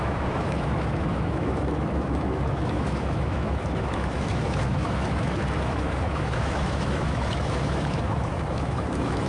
西子灣風景區, Kaohsiung County - The waves move
Sound of the waves, Beach
Zoom H2n MS+XY
22 November, ~14:00